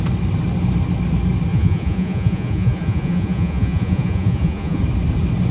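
Four 400 hp outboard motors idling together with a steady low rumble.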